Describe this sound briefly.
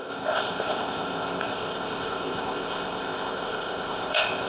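A steel spoon clinking and tapping against an aluminium frying pan as ghee is spooned in and spread: about nine short, sharp taps scattered through.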